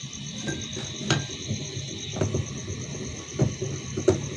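Crickets chirping steadily in a fast, even pulse, with a few sharp clicks and knocks of a metal pan being handled; the two loudest clicks come about a second in and near the end.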